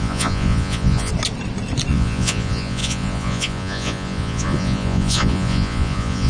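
Metal spoons clicking against a ceramic soup bowl as food is scooped and eaten: sharp clicks every second or so, over a low steady background.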